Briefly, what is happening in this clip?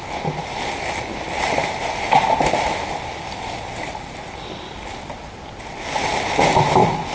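Black plastic rubbish bag rustling and crinkling as sticks and debris are pushed into it and the bag is handled.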